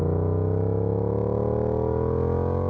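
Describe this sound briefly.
Yamaha YZF-R7's 689 cc parallel-twin through an SC-Project exhaust, ridden on the road.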